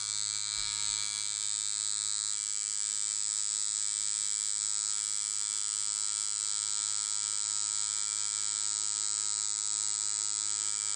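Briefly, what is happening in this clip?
Rotary tattoo machine set to about 7 volts, running steadily as it lines practice skin.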